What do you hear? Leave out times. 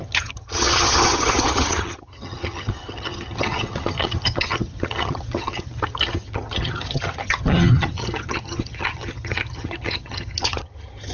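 Close-miked eating sounds: crunching and chewing.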